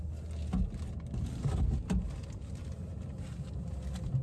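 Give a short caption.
A handful of thumps and some plastic rustling as a person shifts about on a car seat still in its plastic cover and arranges a scarf, over a low steady rumble inside the car.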